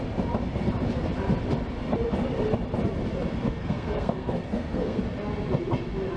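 SBB passenger coaches rolling past along the platform, their wheels clattering over rail joints and points in a steady, dense run of clicks over a rolling rumble.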